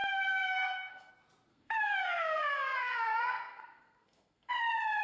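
Siren-like alarm sounding three long falling tones, the signal for the earthquake drill to begin: the first almost level, the second sliding down about an octave about one and a half seconds in, the third falling near the end.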